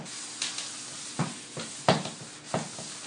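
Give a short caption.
Paint palette being wiped and cleaned by hand: soft rubbing with scattered light clicks and knocks, over a faint steady hum.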